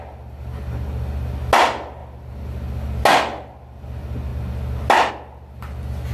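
Hammer striking a handheld wooden board three times, sharp single blows about a second and a half apart, each fading quickly, as he tries to break the wood.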